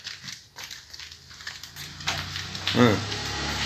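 Handling noise from a phone being carried while walking: soft scattered rustles and clicks. About halfway through, a steady hiss of background noise rises, and a short voiced "ah" comes near the end.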